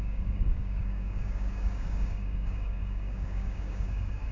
Coimbra, Rua do Corpo de Deus
a seamstress working machine listening to the radio